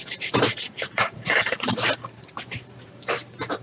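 A trading card being slid into a clear plastic sleeve and rigid top loader: soft, scratchy plastic rustling and scraping with a couple of sharp ticks, thinning out in the last second or two.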